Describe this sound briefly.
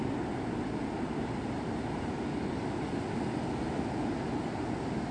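Small surf breaking and washing up a sandy beach: a steady, even roar of waves.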